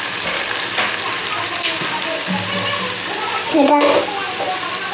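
Balls of snack dough deep-frying in hot oil in a metal kadai: a steady, quiet sizzle. A person's voice cuts in briefly and louder about four seconds in and again at the very end.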